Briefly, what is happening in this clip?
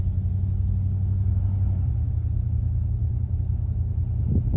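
Interior cabin sound of a 1966 Cadillac Fleetwood Brougham being driven: a steady low rumble of its 429 V8 and the road.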